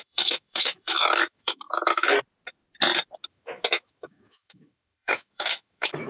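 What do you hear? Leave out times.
Irregular clicks, taps and rustles of hands at work with kitchen things, in short choppy bursts with dead gaps between, as heard through a video call.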